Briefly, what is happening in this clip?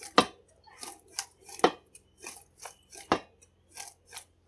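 Raw jackfruit chunks being tossed in a stainless steel bowl to coat them with seasoning: a run of short knocks and clatters as the pieces land against the bowl and each other.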